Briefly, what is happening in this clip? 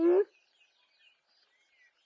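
A female spotted hyena's low, drawn-out whoop call, held on one pitch.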